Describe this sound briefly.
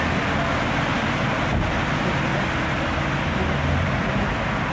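A stretch limousine idling, with a low, steady engine hum under the steady rush of water from a fountain.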